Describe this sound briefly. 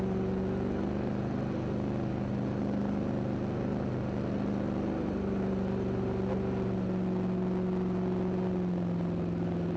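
Jet boat's engine running steadily at speed over the rush of water.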